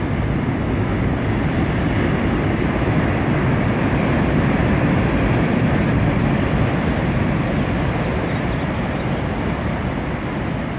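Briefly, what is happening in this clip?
Ocean surf breaking and washing over a rocky shore.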